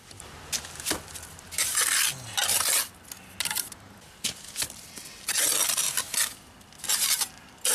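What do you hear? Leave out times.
Steel trowel scraping and spreading wet cement mortar over a patch in a brick wall, in irregular short strokes with sharp clicks of metal on brick.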